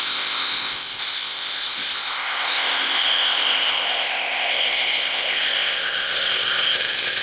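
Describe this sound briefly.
Angle grinder with a cut-off disc cutting through a steel motorcycle subframe tube.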